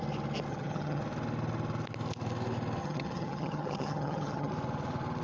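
4 hp Tohatsu four-stroke outboard motor running steadily at cruising speed, pushing a square-back canoe. Two sharp knocks about halfway through.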